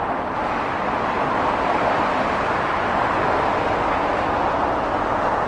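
Steady distant rush of a steam locomotive working a long train, blended with motorway traffic noise, growing a little louder about one and a half seconds in as the train approaches.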